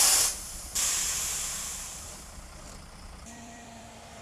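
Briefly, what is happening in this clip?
Semi-truck air brakes hissing: a short loud burst of released air.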